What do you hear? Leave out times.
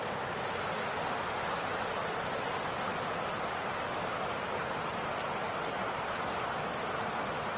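River water rushing over a low weir and on across the rocks below it: a steady, unbroken rush with no change in rhythm.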